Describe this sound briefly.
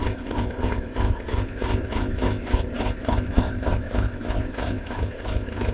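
Diesel engine of heavy machinery idling steadily with an even pulse and some rattle.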